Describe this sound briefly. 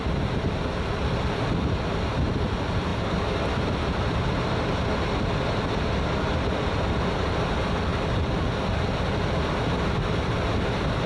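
Steady rushing noise inside a Boeing 787 flight deck, with no change in level or pitch.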